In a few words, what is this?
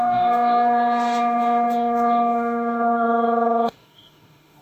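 horn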